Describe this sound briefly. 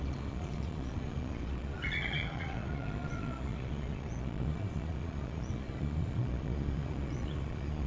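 Birds chirping and calling over a steady low background rumble.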